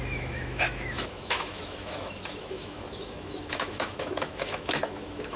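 Gloved hands working potting soil and strawberry root balls into plastic pots: scattered rustles and soft clicks, busiest around three and a half to four and a half seconds in. A low steady hum underneath stops about a second in.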